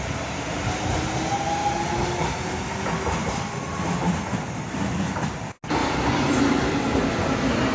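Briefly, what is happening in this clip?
Docklands Light Railway train pulling away: its traction motors whine and rise in pitch over wheel-on-rail rumble.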